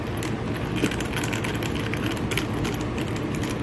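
Small T5 Torx screwdriver turning tiny screws out of a plastic GPS unit's casing: a scatter of light clicks and ticks, thickest from about half a second to three seconds in.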